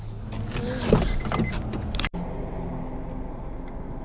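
Car driving, heard from inside the cabin: a steady low hum of engine and road noise that begins abruptly about two seconds in. Before it come a few short knocks and sounds by the car.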